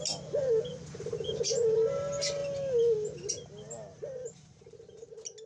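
Ringneck doves cooing: long low coos that step up and down in pitch, broken by short arched notes, with sharp high chirps in between. It fades out just before the end.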